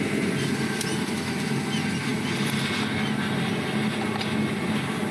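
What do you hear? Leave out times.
John Deere 3520 sugar cane harvester running steadily while cutting cane: a loud, unbroken engine and machinery drone.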